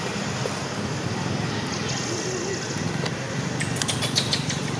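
Outdoor forest ambience: a steady high-pitched insect drone that starts and stops, with a quick run of clicks and rustles about four seconds in.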